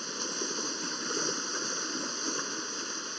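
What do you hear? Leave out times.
Steady faint hiss of background noise.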